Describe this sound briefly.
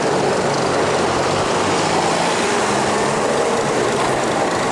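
Diesel tractor engines running as tractors drive past close by one after another.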